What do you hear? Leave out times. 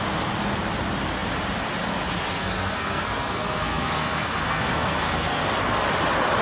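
Road traffic on a wet main road: a steady hiss of tyres and engines from passing cars and double-decker buses.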